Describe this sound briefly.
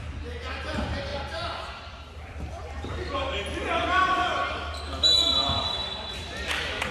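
A basketball bouncing on a hardwood gym floor amid voices from players and spectators, echoing in a large gym over a steady low hum.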